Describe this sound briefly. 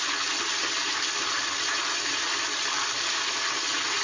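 Gerber toilet flushing.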